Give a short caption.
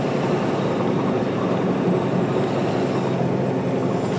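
NABI 416.15 transit bus with a Caterpillar C-13 diesel engine and ZF Ecomat 6HP-594C automatic transmission, running in service.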